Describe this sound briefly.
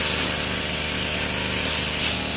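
Two-stroke engine of a Yamamax 338 Pro grass cutter running at a steady speed.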